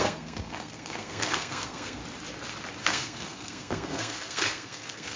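Wrapping paper being torn off a gift and rustled by hand: a series of short, irregular rips and crinkles.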